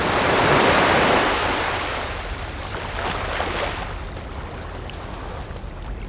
Yu’ao, Wanli Dist., New Taipei City - The sound of the waves